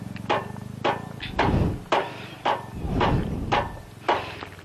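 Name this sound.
hammering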